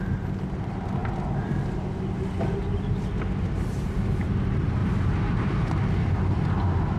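Car engine and tyre noise heard from inside the cabin as the car drives on a wet road: a steady hum with tyre hiss, a little louder from about two and a half seconds in.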